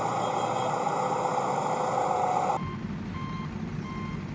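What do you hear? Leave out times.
Truck reversing alarm beeping at an even pace over a running truck engine, in two spells of about four beeps each. The engine sound changes abruptly a few times, as one clip cuts to the next.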